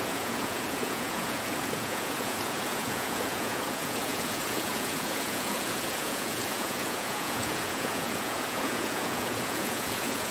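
Small waterfall cascading over rocks, with water pouring from a bica pipe spout: a steady, even rush of falling and splashing water.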